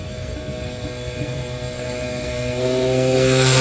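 Motorcycle engine running at a steady pitch, growing louder toward the end.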